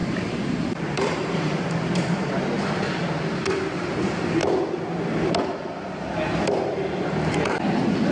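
Six sharp chops of a large knife cutting through giant trevally into a wooden chopping block, the later ones about a second apart, over a low steady background hum.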